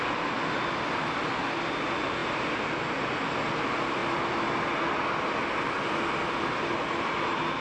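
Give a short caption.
Steady jet turbine whine and rushing hiss from a Boeing 787 standing near its gate, with a steady low hum and a thin high tone held throughout.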